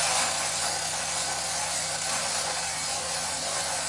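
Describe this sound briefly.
Abrasive rail saw running at speed, its cut-off wheel grinding through a steel rail with a harsh, hissing grind.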